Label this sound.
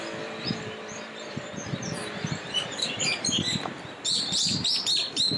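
bird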